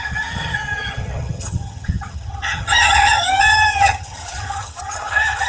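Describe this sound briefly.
Dutch white-crested chickens clucking.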